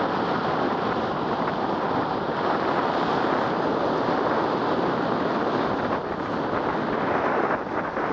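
Steady wind rushing over the camera microphone at downhill speed, mixed with the rolling noise of urethane longboard wheels on asphalt.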